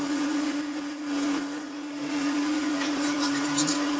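Potato hash brown patties sizzling in hot ghee on a flat iron tawa, with faint crackles, over a steady hum.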